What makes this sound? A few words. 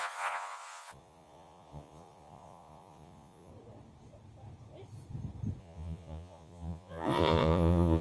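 horse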